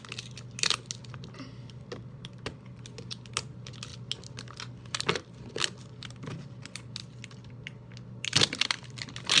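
Plastic wrapping on a toy surprise ball crinkling and tearing as its layers are peeled off by hand, in short irregular crackles that come thickest near the end.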